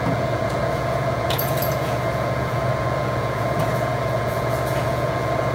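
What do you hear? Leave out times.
Steady low hum with a faint thin high tone, a bench's room background, broken by a few light clicks and one sharper knock well into the stretch.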